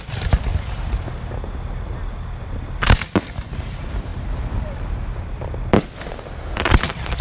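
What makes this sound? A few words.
fireworks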